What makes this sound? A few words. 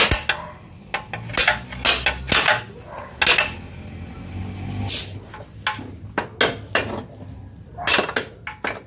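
wrench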